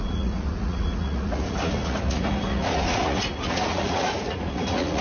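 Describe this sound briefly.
Hidromek HMK220 excavator's diesel engine running under hydraulic load while its VTN CI200 scrap shear bites into and crunches scrap steel.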